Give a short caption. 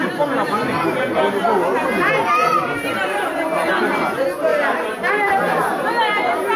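Crowd chatter: many voices talking over one another at once in a packed room, a continuous babble with no single speaker standing out.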